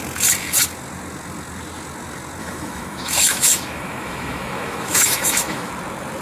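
Steam hiss cuts off abruptly right at the start, leaving a faint low background hiss broken by a few short sharp clicks. They come as a pair about half a second in, a single click about three and a half seconds in and a quick run of three near the end.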